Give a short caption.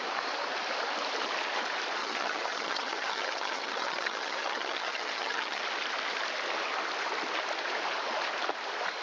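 Shallow stream rushing steadily over stones.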